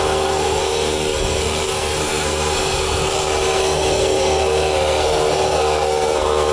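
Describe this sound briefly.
Several battery-powered tire inflators and a cordless air compressor running at once, a steady drone of overlapping pump motors at slightly different pitches as they fill flat truck tires.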